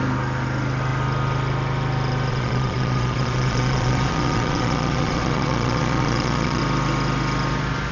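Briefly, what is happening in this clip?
Ventrac SSV sidewalk snow vehicle's engine running steadily while clearing snow.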